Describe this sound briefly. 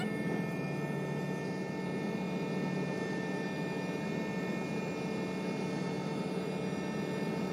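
Aircraft cabin noise: the engines give a loud, steady drone, with several steady high whines over a low hum.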